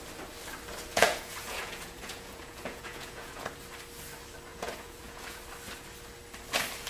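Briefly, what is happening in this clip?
Five-week-old Pointer puppies playing and wrestling over plush toys: scattered patter and scuffling of small paws and toys on the mat and paper-covered floor, with a few sharper knocks.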